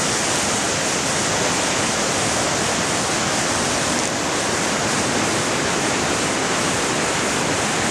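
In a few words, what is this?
waterfall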